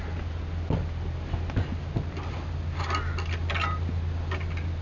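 Light handling sounds at a small lawn mower engine: one sharp click about a second in, then soft clicks and scraping as hands work at the top of the engine, over a steady low hum.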